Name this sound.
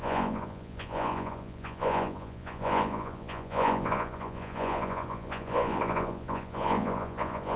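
file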